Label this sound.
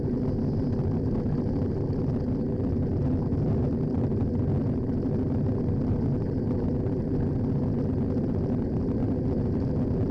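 wind noise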